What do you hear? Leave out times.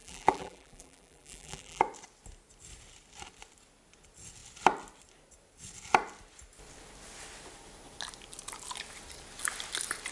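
A kitchen knife cutting dragon fruit on a wooden board.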